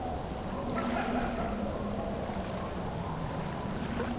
Mixed sounds to create a spooky waterside effect, evoking a scene of a haunted campsite by a river.
creepy, haunted, horror, lapping, scary, water, wilderness